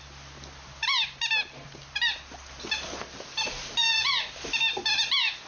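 A labradoodle chewing a squeaky dog toy, setting off short high squeaks one or two at a time, with a quick run of them about three and a half seconds in.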